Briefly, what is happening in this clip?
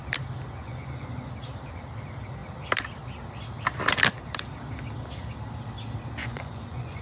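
Outdoor ambience.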